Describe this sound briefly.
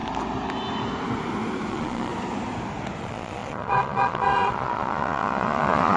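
Passing cars driving by.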